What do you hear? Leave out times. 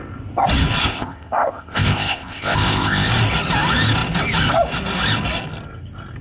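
A French bulldog barking, grunting and squealing as it goes after a Gen8 RC crawler, mixed with the crawler's running and jolting as it drives.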